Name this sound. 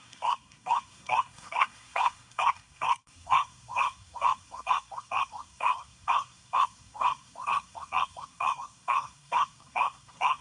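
waterhen call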